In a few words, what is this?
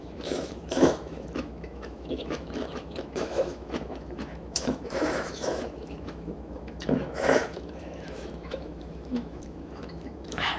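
slurping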